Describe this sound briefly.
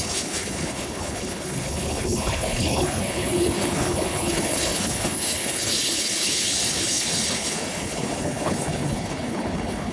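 Loaded tank cars and covered hoppers of a freight train rolling past on a curve: a steady heavy rumble of wheels on rail.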